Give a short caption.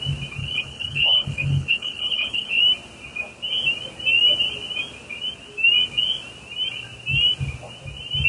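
Night chorus of crickets and frogs: a steady high-pitched chirping throughout, with a low, rapid pulsing trill that comes and goes in three long stretches.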